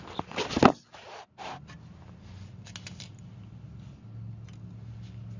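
Scraping and rustling handling noise, loudest about half a second in, then a faint steady low hum.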